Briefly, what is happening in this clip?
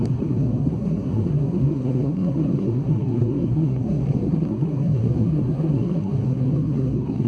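Inside the cabin of a Boeing 757-200 climbing after takeoff: a steady engine and airflow drone, heavy and low, with a faint steady hum on top.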